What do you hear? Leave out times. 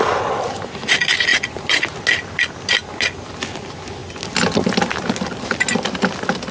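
Hands scraping and brushing through dry, gravelly soil, with bursts of rapid clicking as small stones and grit rattle together. The clicking comes in several short clusters separated by softer scraping.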